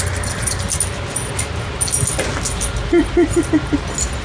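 Puppy's collar tags jingling in quick irregular chinks as the dog leaps about, with a short rapid run of about five low voiced pulses a little after three seconds in.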